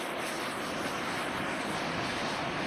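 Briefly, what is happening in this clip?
JetsMunt M210 model jet turbine of a 1/5-scale Rafale at takeoff power.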